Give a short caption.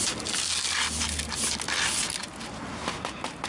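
Hand brush sweeping rust flakes and grit off tarmac into a plastic dustpan, the bristles scraping in repeated strokes.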